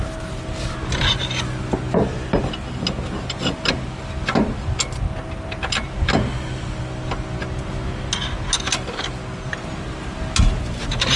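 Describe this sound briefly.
Two wrenches working the 3/4-inch engine mounting bolts of a Walker mower: irregular metallic clicks and clinks of the wrenches on bolt and nut, with a few sharper knocks.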